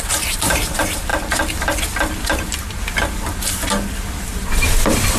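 Spoon stirring brigadeiro in a pot: a run of light, irregular clicks and taps against the pan, with a low rumble growing near the end.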